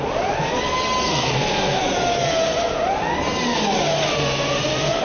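A siren wailing in the distance, its pitch rising and falling slowly, over a low hum.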